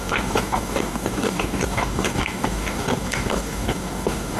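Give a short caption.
Close-miked eating.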